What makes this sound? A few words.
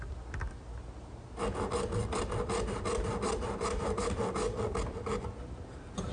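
handsaw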